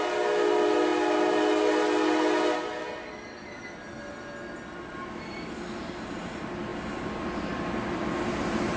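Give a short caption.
MARC commuter train's locomotive horn sounding long, long, short, long, the last blast held longest: the warning signal for a grade crossing.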